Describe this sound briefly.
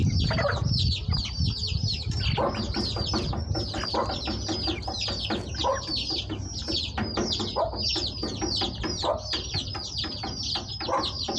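A flock of chickens peeping and clucking.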